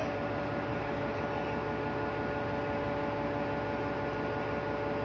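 Steady machinery drone on a ship's deck, a constant hum of several steady tones over an even noise, from the ship's generators and ventilation fans.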